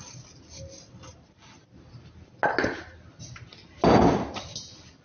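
Two sharp knocks of kitchenware being handled, about a second and a half apart, the second louder, each with a short ring. Faint rustling comes before them.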